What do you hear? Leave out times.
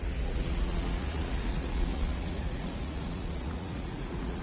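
Steady roadside traffic noise: an even hiss with a low rumble, with no single engine standing out.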